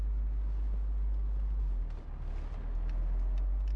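Steady low rumble of wind and road noise inside a moving car, dipping briefly about halfway through.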